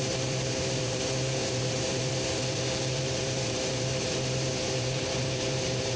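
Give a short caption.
Light propeller aircraft's engine droning steadily on final approach, with air rushing past the cabin.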